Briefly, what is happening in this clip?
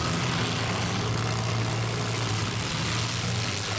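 Several demolition-derby compact cars' engines running at once, a loud steady drone whose pitch rises and falls as they rev and push through the mud, with an occasional knock of metal on metal.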